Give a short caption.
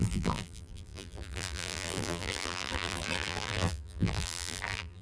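Paper and card handling: a few light clicks and taps.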